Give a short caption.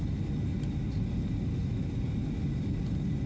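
Cabin noise over the wing of a Boeing 737-800 landing: a steady roar of its CFM56 engines and rushing air with a faint high whine.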